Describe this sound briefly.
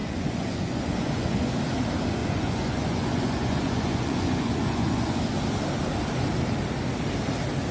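Steady, loud rush of turbulent water churning out below a dam barrage, mixed with wind buffeting the microphone.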